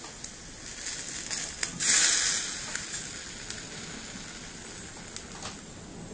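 Small steaks sizzling on a miniature charcoal grill: a steady high hiss that swells into a louder burst of sizzle about one and a half seconds in, with a few light clicks of the tongs and a soft knock at the very end.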